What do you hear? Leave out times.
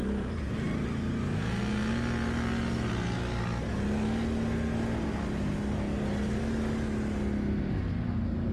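ATV engine revving up and down over and over.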